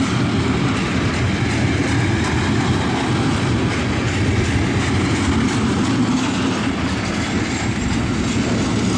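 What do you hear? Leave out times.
Freight train of stake flat wagons loaded with pipes rolling past close by: a steady, unbroken noise of steel wheels running on the rails.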